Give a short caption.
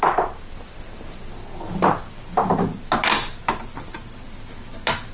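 A cat batting a cue ball around a small wooden pool table: about a dozen irregular wooden knocks and thuds of the ball and paws against the table and its rails.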